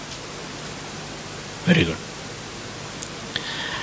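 Steady background hiss from the microphone and recording in a pause between a man's phrases, broken by one short spoken word about halfway through.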